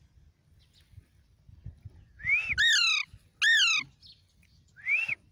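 Young Alexandrine parakeet calling loudly: four ringing, rising-and-falling calls, three close together around the middle and one near the end.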